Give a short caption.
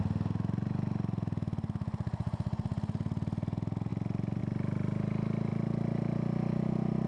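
Buell Blast motorcycle's single-cylinder engine accelerating up through the gears.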